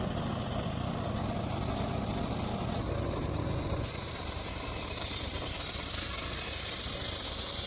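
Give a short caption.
Homemade engine-driven circular sawmill running and ripping logs lengthwise. A steady machine drone carries a high blade whine that changes a few times as cuts start and finish.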